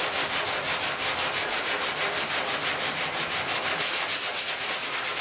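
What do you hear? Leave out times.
Hand sanding half-set body filler with 80-grit sandpaper on a sanding block: a steady rasping scrape in quick, even back-and-forth strokes.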